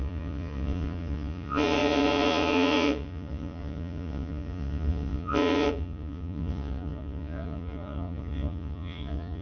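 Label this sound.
bus horn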